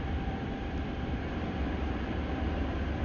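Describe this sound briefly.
Inside a Hankyu 6300 series electric train car running at speed.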